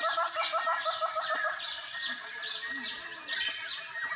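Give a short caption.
Birds calling in the bush.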